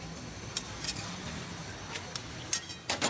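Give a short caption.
Metal spatula scraping and clanking against a black iron karahi wok of cooking chicken: scattered sharp clicks.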